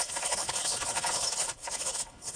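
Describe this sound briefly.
Beetroot grated on a metal box grater into a plastic bowl: rapid repeated rasping strokes.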